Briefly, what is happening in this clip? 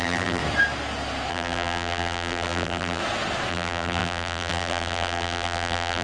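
The 1987 Ford LT8000 dump truck's Cummins 7.8-litre inline-six turbo diesel running, with a steady low rumble.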